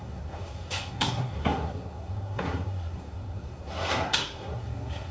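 Countertop toaster oven being opened and a baking dish lifted out: a series of short metal clicks and knocks, the loudest about four seconds in.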